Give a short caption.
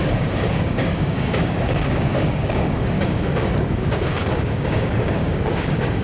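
Freight train's covered hopper cars rolling across a steel truss bridge: a steady rumble with the wheels clicking over the rail joints.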